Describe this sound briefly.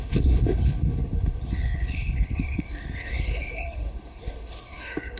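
Sharp knocks and soft handling sounds of bread dough being worked on a wooden board.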